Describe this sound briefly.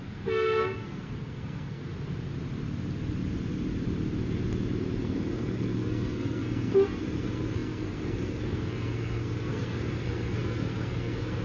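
A 1/8-scale ride-on miniature train approaching; its running sound grows steadily louder as it nears.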